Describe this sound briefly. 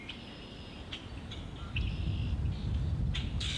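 Common grackle calling: a string of short, high chirps and clicks.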